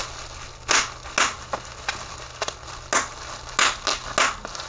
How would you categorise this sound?
Sound effects > Objects / House appliances